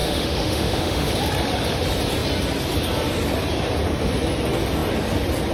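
Escalator running, a steady low rumble from the moving steps.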